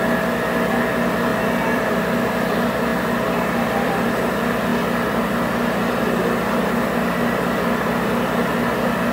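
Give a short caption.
Steady room tone: a constant low hum and hiss with a faint, unbroken high tone, unchanging throughout.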